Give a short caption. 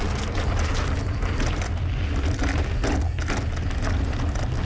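Steady wind buffeting the microphone of a camera carried on a moving mountain bike, a heavy low rumble with many small knocks and rattles from the bike on the trail.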